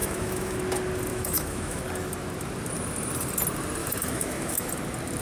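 A few short, sharp clicks and light metallic jingles, scattered and mostly bunched in the second half, over a steady background noise of distant traffic.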